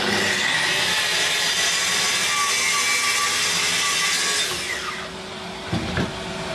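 Festool TS55 tracksaw spinning up and cutting through wood, a steady whining cut that holds for about five seconds before the motor is released and winds down. A couple of knocks follow as the saw is set down.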